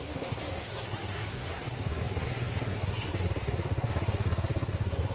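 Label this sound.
engine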